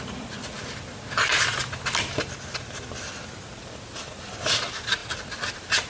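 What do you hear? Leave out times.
Mostly near silence, broken by a few brief, faint paper rustles as the pages of a small colouring booklet are turned and handled.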